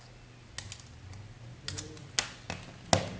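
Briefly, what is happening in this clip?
Light, scattered clicks and taps of fingers and small metal parts on an opened iPhone 6's display shield plate and connector area, over a steady low hum.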